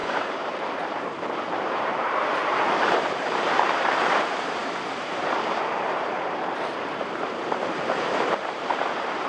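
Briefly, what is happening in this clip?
Wind rushing over the microphone of a camera carried aboard a Multiplex EasyStar RC model plane in flight.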